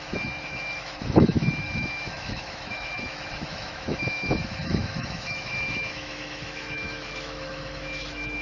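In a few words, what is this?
crane truck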